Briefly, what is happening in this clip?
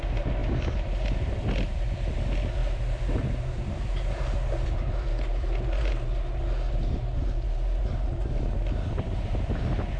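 Steady, loud wind buffeting on a moving microphone, a heavy low rumble with scattered short clicks through it.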